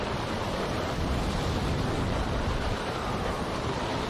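Water rushing and spray hissing past a racing trimaran's hulls as it sails fast through big breaking waves, with wind buffeting the microphone as a low rumble. The noise is loud and steady throughout.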